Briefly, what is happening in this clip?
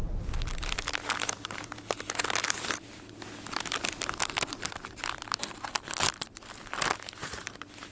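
Irregular crinkling and crackling close to the microphone.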